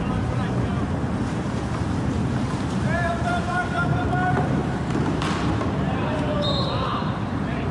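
Canoe polo players shouting to each other over a steady hiss of wind and water, with a few held calls about three to four seconds in and one sharp knock about five seconds in.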